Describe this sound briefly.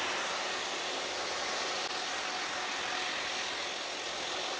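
Electric hammer drill with a paddle mixer churning tile adhesive in a bucket, running at a steady speed.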